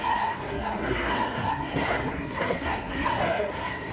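Many voices of spectators and players talking over one another in a gymnasium during a stoppage in a basketball game, with no single voice standing out.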